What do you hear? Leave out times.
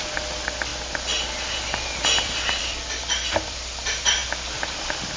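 Steady hiss and sizzle of a hot wok over a high gas flame, water steaming in it, with scattered clinks and scrapes of a scrubbing brush and metal utensils against the wok.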